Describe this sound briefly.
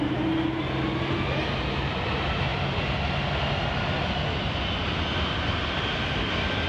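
Twin-engine Boeing 767 jet airliner at high power on its takeoff roll.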